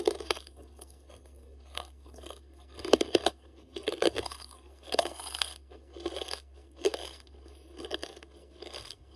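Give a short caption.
Hard charcoal being bitten and chewed.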